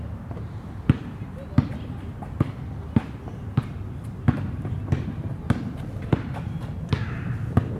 Rue des Amidonniers, Toulouse, France - Two guys play basketball
park, children playing, birds singing, crows
Two guys play basketball
Captation : Zoom H4N